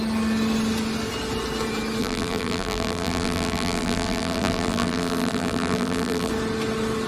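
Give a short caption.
Hydraulic scrap metal shear baler's power unit running, a steady machine hum with no change in pitch.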